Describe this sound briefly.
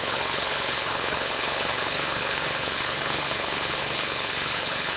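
TimberKing B-20 portable bandsaw mill running and sawing a walnut log.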